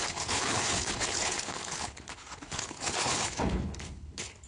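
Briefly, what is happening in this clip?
Clear plastic bag crinkling and rustling as a new inverter (variable-frequency drive) is unwrapped from it by hand.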